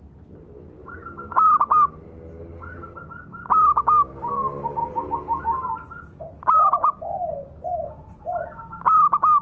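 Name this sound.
zebra dove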